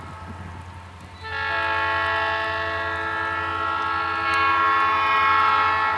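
Air horn of an EMD GP40 diesel locomotive blowing one long steady blast for a grade crossing, starting about one and a half seconds in and stopping just before the end. The tail of an earlier blast cuts off at the very start.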